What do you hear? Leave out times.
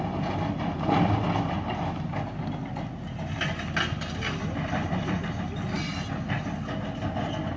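Lonking hydraulic excavator working broken rock: its diesel engine running under load, with several clanks and clatters of the steel bucket striking and shifting rock.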